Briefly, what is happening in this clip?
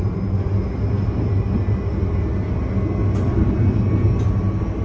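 Running sound of a JR E235-1000 series electric train: the Mitsubishi full-SiC VVVF inverter and traction motors whine, rising slowly in pitch as the train gathers speed.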